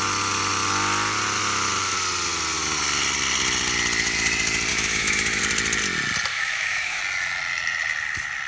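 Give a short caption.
Small engine of a used Japanese brush cutter starting suddenly and running.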